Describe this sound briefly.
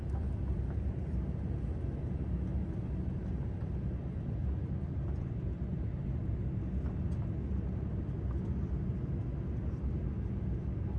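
Boeing 787-8 jet engines and airflow heard from inside the cabin, a steady low rumble through final approach and landing.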